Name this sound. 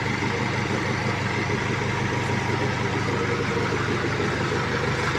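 diesel engine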